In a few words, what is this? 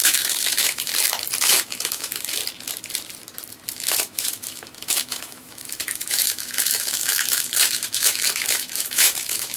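card pack wrapper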